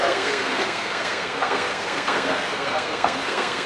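Ammunition production-line machinery running with a steady dense rattling and hissing noise.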